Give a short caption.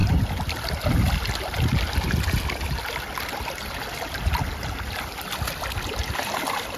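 Shallow canal water rushing and trickling past a man's legs.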